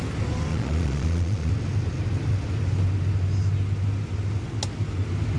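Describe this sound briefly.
Steady low rumble of a road vehicle driving, engine and road noise heard from inside the vehicle.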